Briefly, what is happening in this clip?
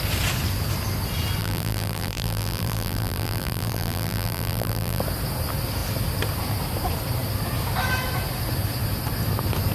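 Insects droning steadily at a high, even pitch.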